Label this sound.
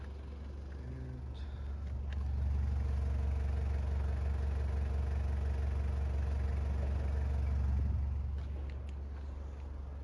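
vehicle engine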